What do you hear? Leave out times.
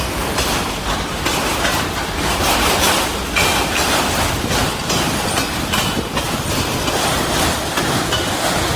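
Autorack freight cars of a long train rolling past.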